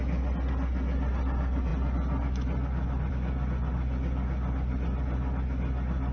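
Detroit Diesel 6V92 two-stroke V6 diesel idling steadily just after a cold start in freezing weather, heard close to its exhaust pipe while it pours thick white smoke.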